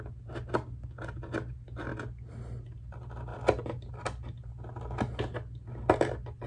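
Hobby knife blade scraping and shaving burrs off the freshly cut edge of a clear polycarbonate RC car body: a run of short, irregular scratches and small clicks, with a few sharper ones in the second half.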